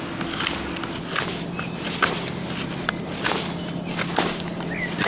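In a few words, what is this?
knife carving wood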